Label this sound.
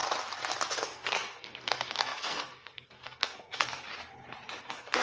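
food packaging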